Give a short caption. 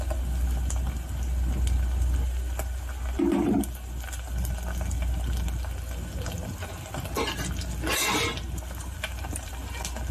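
Chopped vegetables frying in oil in a pressure cooker and being stirred with a steel ladle: a few clinks of the ladle against the pot.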